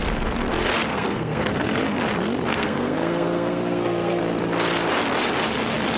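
Quad bike engine running while being ridden on a dirt track: its pitch dips and rises about one and a half seconds in, then holds steady, under a rushing noise with scattered clicks. The sound cuts off suddenly just before the end.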